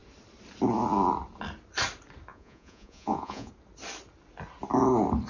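Shiba Inu rubbing its wet muzzle along a floor edge, giving low growly grumbles, two of them longer, with short smacking and scuffing clicks in between.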